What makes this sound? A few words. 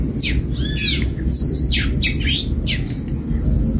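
parakeet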